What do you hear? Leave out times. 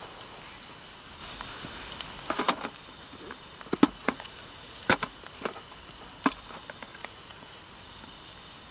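Plastic snap-lock food container being handled and its clip-on lid opened and lifted off.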